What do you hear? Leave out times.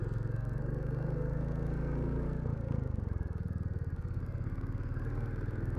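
Royal Enfield Classic 350's single-cylinder engine running as the bike pulls away from a junction and rides up the road.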